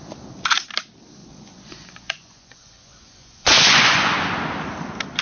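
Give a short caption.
CZ 527 Carbine bolt-action rifle in 7.62x39 firing Brown Bear steel-cased 125-grain soft points.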